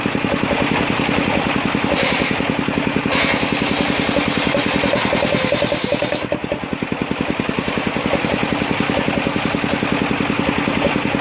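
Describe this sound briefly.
Engine-driven circular sawmill running steadily with an even pulsing beat while its large blade cuts a jackfruit log into boards, with a few sharp knocks along the way.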